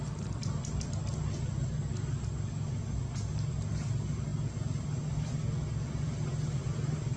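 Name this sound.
vehicle engine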